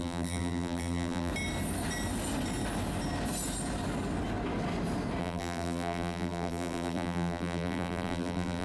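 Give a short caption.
Freight train of covered hopper cars rolling past close by: a loud, steady noise of steel wheels on the rails.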